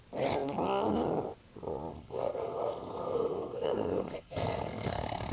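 A man's voice growling and grunting in about five rough, guttural bursts, the loudest about half a second in, as an impression of a Gamorrean guard.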